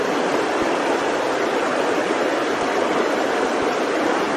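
Steady rush of a river's flowing water, the current running past close by.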